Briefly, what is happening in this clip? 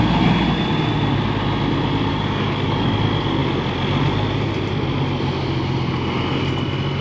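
Diesel engine of a loaded wood-chip semi truck running as the rig pulls through mud.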